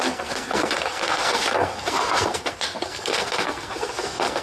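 Footsteps and clothing rustle, with light knocks and rustling as a book is picked up and handled. Irregular short clicks and knocks throughout.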